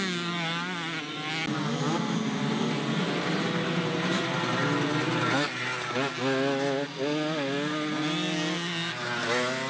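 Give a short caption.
Small 50 cc Mofa moped engines revving as they ride a dirt track, the pitch repeatedly climbing under throttle and dropping off for the turns. The sound switches abruptly to another bike several times.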